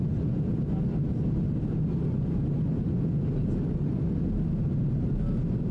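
Steady low rumble of a jet airliner's engines and wheels, heard inside the passenger cabin as the plane rolls along the ground.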